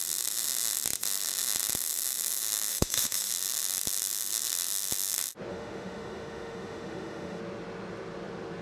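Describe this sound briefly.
Electric arc welding a crank pin into a steel crank web.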